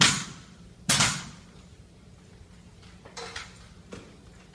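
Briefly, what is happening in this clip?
Sharp knocks from an armed drill team's drill-rifle movements, echoing in a large hard-floored hall.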